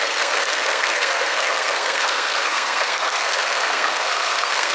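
Chicken pieces frying in a pot with a steady sizzle and faint crackles, as white vinegar is poured in over them.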